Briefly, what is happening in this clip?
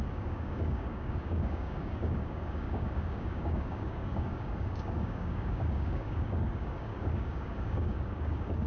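Steady road noise inside a car cruising at highway speed: a continuous low rumble of tyres and engine.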